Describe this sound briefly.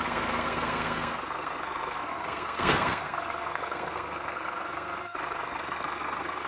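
Small motor of a home-built mini tractor running steadily with a whine as its front loader works.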